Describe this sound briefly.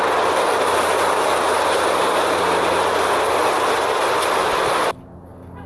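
Steady rushing noise of sea surf and wind on a beach.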